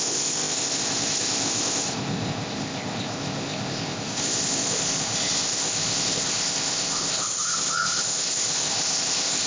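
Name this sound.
spray gun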